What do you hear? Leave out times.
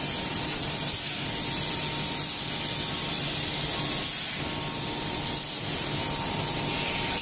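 Loud, steady workshop machinery noise with a strong hiss, a low hum underneath and a faint thin tone that comes and goes.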